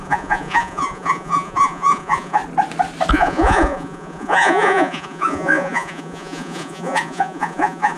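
Three-and-a-half-week-old boxer puppies whimpering in quick, short, high squeaks, about three or four a second, falling quiet in the middle and starting up again near the end. About three seconds in and again about a second later there are two louder, rough, noisy sounds.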